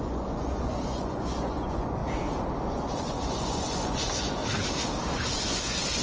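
Air hissing out of a punctured car tyre as the rasp tool is worked and pulled from the puncture, with two short sharp sounds as it comes out. The hiss is loudest for about a second and a half after the tool is out, then fades.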